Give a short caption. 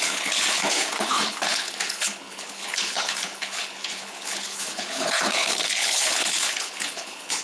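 A German Shepherd playing with a cardboard tube treat toy: many irregular knocks, scrapes and rattles as the dog noses, paws and bites the tube across the floor, with louder stretches of activity at times.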